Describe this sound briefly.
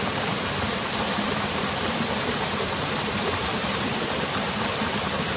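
Shallow mountain stream running over rocks, a steady rush of water.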